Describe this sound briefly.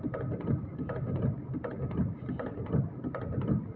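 Automatic wire-forming machine running, bending steel wire into small teardrop-shaped hooks, with a fast, even mechanical clatter that does not let up.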